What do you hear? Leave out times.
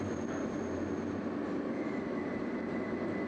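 Inside an R160A subway car in motion: a steady rumble of wheels and running gear on the rails.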